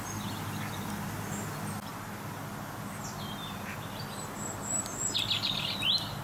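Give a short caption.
Small birds chirping and warbling outdoors: short high chirps and a few warbled phrases, over a steady low hum.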